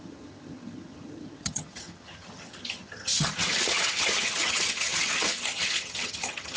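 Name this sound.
plastic bag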